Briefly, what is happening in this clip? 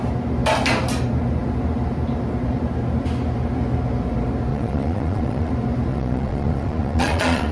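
Long-handled tool knocking and scraping against the steel vat of a deep fryer as it stirs up sediment from the bottom of the oil before draining.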